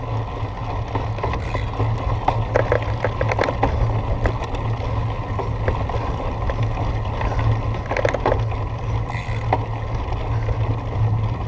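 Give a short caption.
Cyclocross bike rattling over rough ground.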